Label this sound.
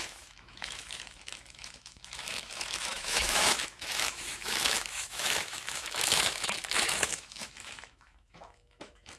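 plastic bag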